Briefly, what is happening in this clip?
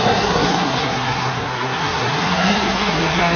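City street traffic.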